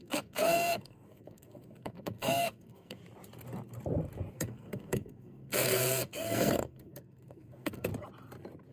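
Cordless drill-driver spinning in three short bursts, the last about a second long, backing out bolts. Scattered clicks and knocks of the tool and parts being handled come in between.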